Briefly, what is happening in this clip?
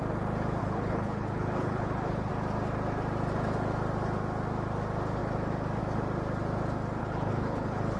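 Riding lawn mower's engine running steadily under way, a constant low drone heard close up from on board.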